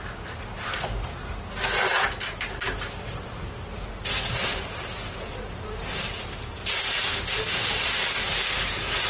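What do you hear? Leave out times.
Handling and rustling noises: a cardboard pizza box being opened and handled, with a few short rustles and clicks.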